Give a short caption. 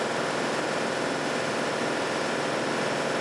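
High-pressure air compressor running loudly and steadily as it charges the station's steel storage tanks.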